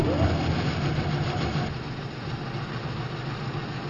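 Large woodworking band saw running: a steady mechanical whir over a low hum, loudest in the first second and then settling.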